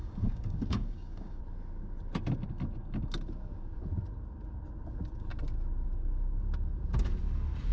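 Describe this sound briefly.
Car creeping forward at low speed, heard from inside the cabin: a steady low engine and road rumble.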